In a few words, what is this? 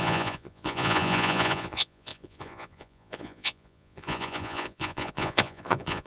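sewing machine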